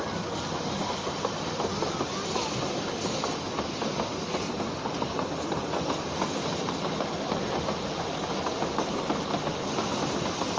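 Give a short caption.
Park train hauled by a 4-4-0 steam locomotive, heard from the car right behind it.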